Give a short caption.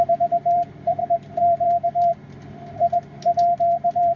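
Morse code (CW) signal from an amateur radio contact on the 160-metre band, received on a software-defined radio: a single steady tone keyed on and off in dots and dashes, over a low hum and band noise.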